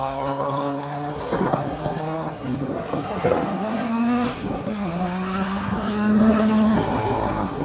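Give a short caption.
Rally car engines accelerating hard through the gears, the engine note climbing repeatedly and dropping briefly at each gear change.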